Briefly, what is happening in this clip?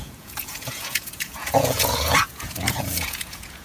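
A small dog and a Boxer scuffling, with rough snarling and growling. It comes in two bursts.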